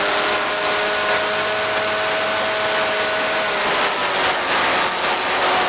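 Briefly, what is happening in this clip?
Electric motor and propeller of a 1.5 m Eagle Wing RC flying wing in flight: a steady whine made of several tones over a rush of air noise.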